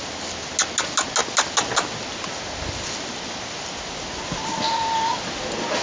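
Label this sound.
clicks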